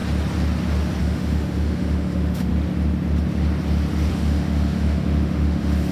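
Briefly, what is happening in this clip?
Large diesel engine of a fishing boat passing through the inlet: a steady low, evenly pulsing throb.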